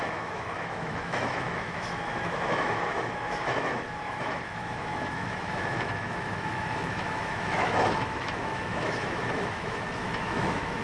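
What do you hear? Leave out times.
Interior running sound of a JR West 521 series electric train, a motor car with a Toshiba IGBT inverter drive, travelling at a steady pace. Wheels rumble on the rail, with scattered clicks from the track and faint steady whining tones above.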